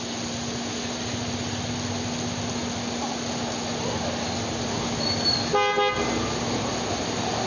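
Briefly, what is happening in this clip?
Steady hiss of heavy rain and water on a flooded street.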